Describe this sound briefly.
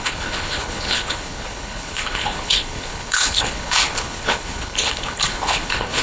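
Close-up crunching and chewing of a crisp raw vegetable: a string of short, sharp crunches at irregular intervals.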